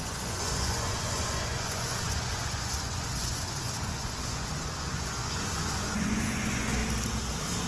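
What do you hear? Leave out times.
Steady low rumble of road traffic with a hiss over it from takoyaki batter sizzling on a hot griddle.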